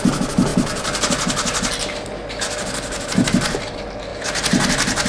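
Small metal part of an automaton mechanism being rubbed by hand with folded abrasive paper in quick back-and-forth strokes, with a short pause midway, to clean off hardened superglue.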